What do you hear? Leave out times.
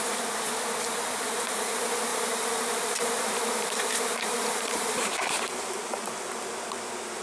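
Honeybees from a feral colony in a house wall buzzing in a steady, dense drone, the colony stirred up by smoke as its nest is opened.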